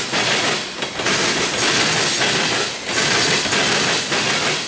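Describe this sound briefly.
Loaded trash gondolas of a CSX freight train rolling past at speed.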